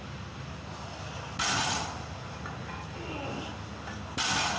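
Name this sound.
breathing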